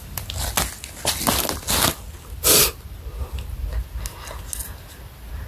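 A bolete mushroom being cut and pulled from moss and leaf litter with a pocket knife: several sharp snaps and crunches, the loudest a short tearing rustle about two and a half seconds in. Faint scraping follows as the knife cleans dirt off the stem base.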